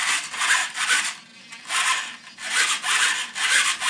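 Nose-wheel steering servo of an Exceed RC 90mm F-18 Super Hornet driving the pull-pull steering back and forth: a run of short mechanical strokes, about two a second.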